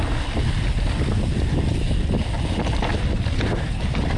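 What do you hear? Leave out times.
Mountain bike rolling fast down a dirt singletrack, with wind rumbling on the camera's microphone, tyre noise on the dirt, and scattered knocks and rattles from the bike going over bumps.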